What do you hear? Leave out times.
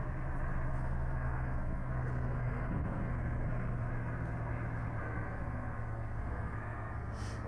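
Excavator's diesel engine running with a steady low hum.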